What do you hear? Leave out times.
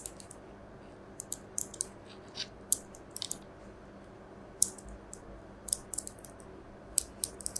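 Small magnetic balls clicking as they snap onto one another, in irregular single clicks.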